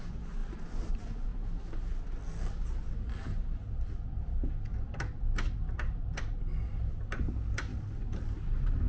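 Curtain being pushed aside at a window: a low handling rumble, then a little past halfway about half a dozen sharp clicks over two or three seconds, typical of curtain runners sliding in their track.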